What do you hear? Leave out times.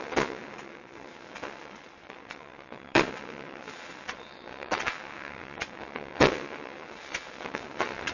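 Fireworks and firecrackers going off.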